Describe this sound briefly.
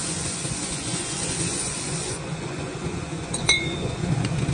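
Power tool working wood.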